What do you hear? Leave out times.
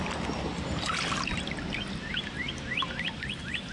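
Shallow river water sloshing and splashing as a gloved hand rummages along the riverbed.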